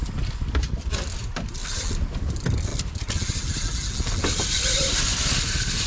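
Low, uneven rumble of wind and water around an open boat at sea, with scattered knocks and clicks on deck and a stretch of hiss in the middle.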